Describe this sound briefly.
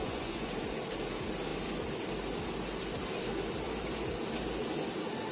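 Small waterfall pouring into a pool: a steady rush of falling water.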